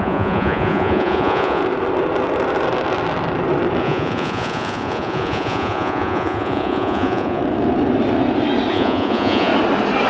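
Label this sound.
jet aircraft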